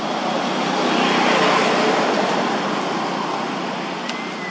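A road vehicle passing by: a steady rush of road noise that swells to its loudest about one and a half seconds in and then fades away.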